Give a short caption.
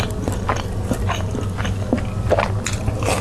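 Close-miked eating sounds: a person chewing and crunching mouthfuls of fried rice and butter chicken eaten by hand, with many sharp, wet clicks and smacks. A steady low hum runs underneath.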